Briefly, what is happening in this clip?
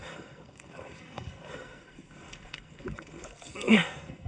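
Small waves lapping around a jet ski's hull while a fish is fought on rod and reel.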